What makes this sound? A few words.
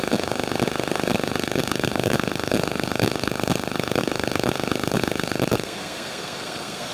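stream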